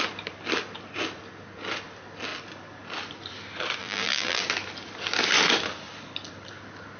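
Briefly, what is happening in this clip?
Potato chips being bitten and chewed close to the microphone: irregular crisp crunches.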